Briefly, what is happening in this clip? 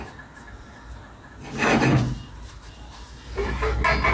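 Cookware handling on a gas stove: a series of short scrapes and knocks from a spatula working a crepe in a nonstick frying pan and the pan being handled, as a metal lid is set on the pan.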